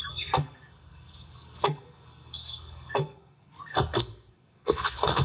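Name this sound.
percussion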